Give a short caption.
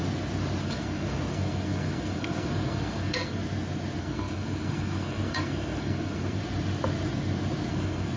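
A wooden spoon stirring chicken, potato and carrot chunks as they simmer in sauce in a pot, with a few sharp knocks of the spoon against the pot. A steady low hum runs underneath.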